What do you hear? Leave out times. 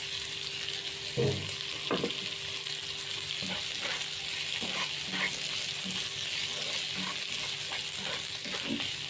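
Stir-frying in a nonstick wok: sliced baby corn, chilies and tomato sizzle steadily in hot oil. A plastic spatula scrapes and taps the pan now and then.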